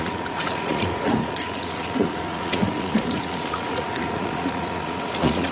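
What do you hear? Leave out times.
Water slapping against the hull of a small fishing boat, with scattered knocks and thumps of gear and a fish being handled on the deck, over a faint steady hum.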